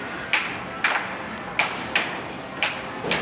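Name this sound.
air hockey table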